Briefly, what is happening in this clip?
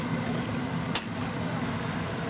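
Breaded croquette toast sizzling and bubbling in a deep-fryer of hot oil, a steady frying noise over a low hum.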